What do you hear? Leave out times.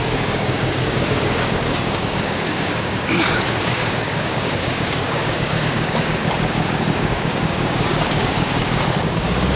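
Steady rush of river water over rocks, with a motor running low underneath.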